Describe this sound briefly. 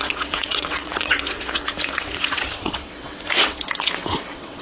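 Pets eating dry kibble: a steady run of crisp crunching and chewing.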